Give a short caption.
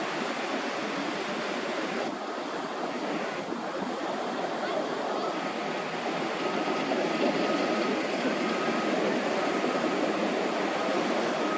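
Steady rushing noise like running water.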